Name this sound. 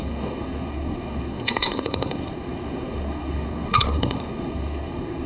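monkey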